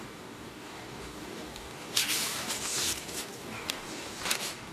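Brief rustling about two seconds in, then a few short sharp clicks, over low steady background hiss.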